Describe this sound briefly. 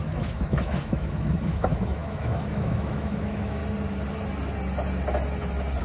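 CAT 930K wheel loader's diesel engine running steadily as it pushes a snow bank with its blade.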